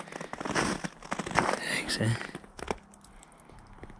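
Footsteps crunching over packed snow and broken slabs of roof ice, a run of crackling crunches that thins out after about three seconds.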